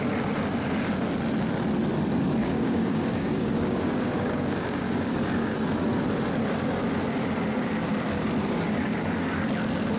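Racing go-kart engines running on track, a steady, dense engine drone that holds at one level throughout.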